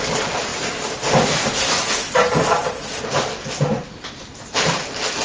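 Rustling and handling noise as Christmas baubles are rummaged for and picked up, irregular and hissy, with a few brief squeaks, one about two and a half seconds in.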